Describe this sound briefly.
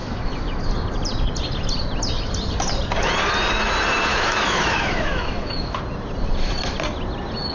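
Yard ambience with small birds chirping, scattered clicks and knocks of a knife on a wooden cutting board and of metal skewers.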